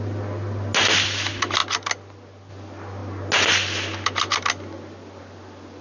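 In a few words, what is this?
rifle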